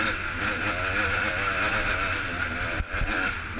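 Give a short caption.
A 250 cc enduro motorcycle's engine revving up and down as it climbs rough single track, with the throttle opening and closing constantly.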